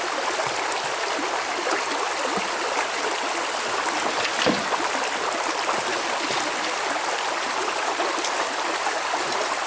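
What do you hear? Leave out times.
Stream water running steadily.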